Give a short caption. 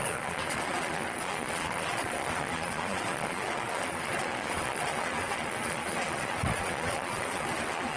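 Steady, even background noise with no rhythm, broken by a few brief soft knocks.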